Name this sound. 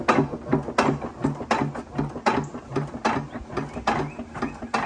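hit-and-miss engine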